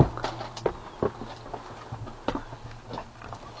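Footsteps and light knocks on the floor of an RV, a handful of irregularly spaced thuds, most of them in the first second and a half.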